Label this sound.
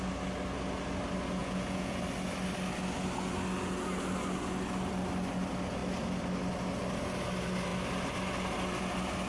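tractor engine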